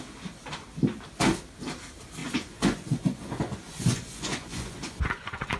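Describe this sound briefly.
Boxes and thick books being set down, stacked and shuffled on a desk: an irregular string of knocks, thumps and scraping rustles.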